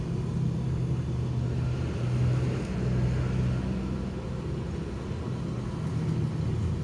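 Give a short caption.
Road traffic passing close by: a steady low hum of vehicle engines and tyres that swells and eases as vehicles go past.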